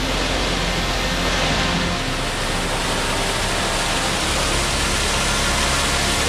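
Waterfall rushing: a loud, steady wash of falling water.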